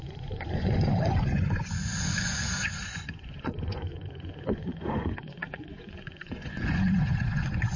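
A scuba diver breathing through a regulator, heard underwater: a low bubbling exhale about a second in, then a hissing inhale, and the same again near the end. A few sharp clicks come between the breaths.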